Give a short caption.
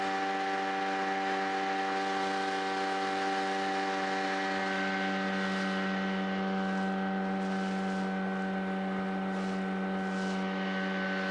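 Outboard motor running steadily at a constant high speed with the boat under way, a level droning engine note over a hiss of water and wind.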